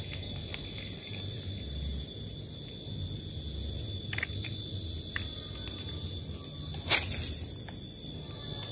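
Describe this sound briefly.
Creekside ambience: a steady high-pitched whine over a low rumble.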